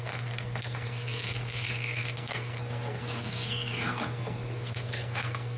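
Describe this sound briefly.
Blue masking tape being peeled off a guitar headstock from around a freshly glued nut slot: faint tearing and crinkling with scattered small clicks, over a steady low hum.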